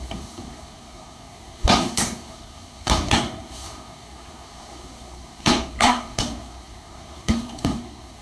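Bengal cat batting at a person's hand with its front paws: sharp slaps in quick pairs and threes, four groups spread over several seconds.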